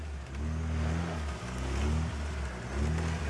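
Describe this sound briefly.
Suzuki Grand Vitara's engine revved again and again.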